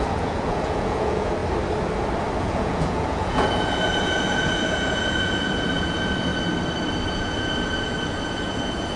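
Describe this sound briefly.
Siemens Nexas electric suburban train rolling slowly into the platform, its running noise growing louder.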